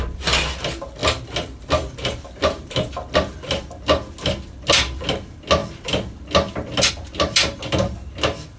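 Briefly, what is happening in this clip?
Hydraulic scissor pit jack being worked up under the car.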